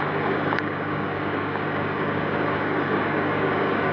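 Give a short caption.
Bosch dishwasher running on a quick rinse.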